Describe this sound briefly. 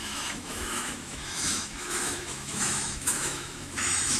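Heavy breathing and irregular footsteps of someone walking uphill on foot.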